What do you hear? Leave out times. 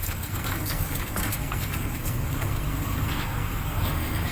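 Kittens play-fighting in a plastic milk crate: scattered light clicks, taps and scratches of claws and paws on the plastic, over a low steady hum.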